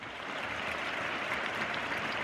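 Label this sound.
applause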